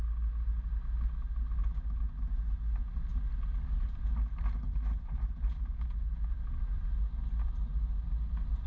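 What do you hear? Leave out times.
An off-road 4x4 driving slowly over a rough dirt track, with a heavy, steady low rumble of engine and drivetrain. Scattered knocks and clatter come from the vehicle jolting over bumps.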